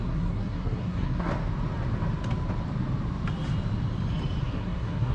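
Steady low rumble with about three sharp metal clanks, roughly a second apart, as a hinged egg waffle iron is shut over its batter and flipped on the burner.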